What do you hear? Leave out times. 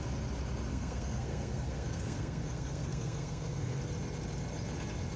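MAZ-203 city bus driving, heard from inside the passenger cabin: a steady low engine hum with road noise and an occasional faint rattle.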